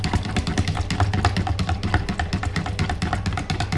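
A spoon stirring cornstarch into cold water in a plastic measuring jug, clicking rapidly against the jug's sides, over a low steady hum. The clicking stops at the very end.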